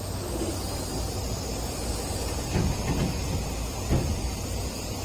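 Steady low rumble of a semi truck's diesel engine running, with a high hiss over it and a few dull knocks around two and a half and four seconds in.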